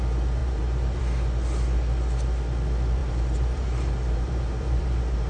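A steady low electrical hum under faint clicks and scrapes of fingers handling a small circuit board while pressing a headphone jack's pins into it.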